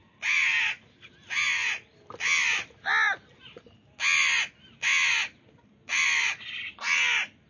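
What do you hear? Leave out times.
A flock of house crows cawing.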